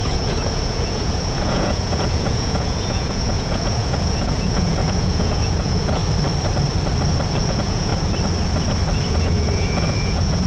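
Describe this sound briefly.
Insect chorus: a steady, high-pitched trill from crickets or similar insects.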